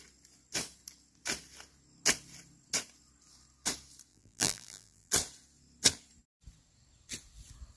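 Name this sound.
chopping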